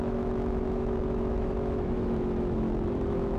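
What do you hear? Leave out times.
Motorcycle with an SC Project aftermarket exhaust running at steady cruising revs, the engine note sagging slightly.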